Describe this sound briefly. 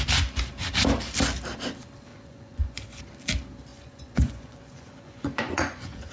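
Kitchen knife slicing a peeled raw new-season onion into thick rounds on a wooden cutting board: crisp crunches through the layers and the blade knocking on the board. The cuts come in several bursts with pauses between.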